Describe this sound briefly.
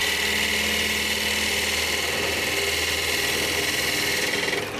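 Wood lathe running while a gouge cuts a spinning cherry bowl blank, a steady whirring and shearing as shavings peel off.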